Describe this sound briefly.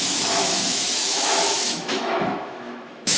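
Graco 695 airless paint sprayer gun spraying paint, a steady hiss from the spray tip.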